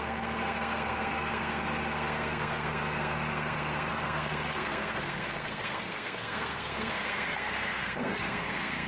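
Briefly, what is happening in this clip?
Eicher Pro 5025 T tipper's diesel engine running at a steady, raised speed while it drives the hydraulic hoist that tilts the dump body up.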